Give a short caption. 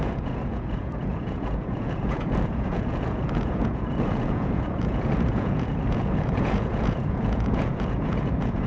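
Car driving on a mountain forest road, heard from inside the cabin through a dashcam: steady road and tyre noise over the engine's hum, with scattered small clicks and knocks throughout.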